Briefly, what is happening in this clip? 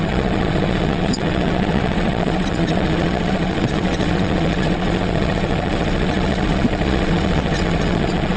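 John Deere 770 compact tractor's three-cylinder diesel engine running steadily while its front loader pushes and scoops snow.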